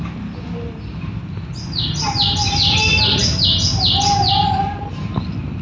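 A small bird chirping faintly: a quick run of about eight high, downward-sweeping chirps in the middle, about three a second.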